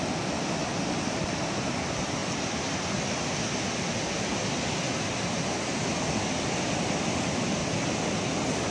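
Pacific Ocean surf breaking along a sandy beach: a steady rushing noise with no separate wave crashes standing out.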